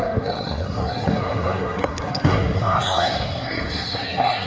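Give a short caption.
Live high-school basketball game in a gymnasium: a basketball dribbled on the hardwood floor, with players' and spectators' voices calling out throughout, echoing in the hall.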